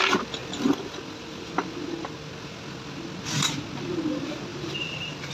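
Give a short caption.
Lead battery plates and steel pliers clinking and knocking inside an empty plastic battery case.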